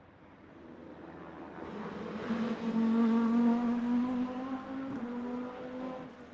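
Volvo S40 BTCC Super Touring car's 2.0-litre naturally aspirated five-cylinder engine with individual throttle bodies, running at high revs as the car passes close. It grows louder to a peak about two and a half seconds in, holding a fairly steady pitch, then fades as the car moves away.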